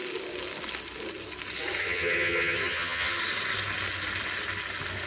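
Batter sizzling in hot oil in the wells of a paniyaram pan, with a louder burst of sizzling about one and a half seconds in as another spoonful of batter goes into a well.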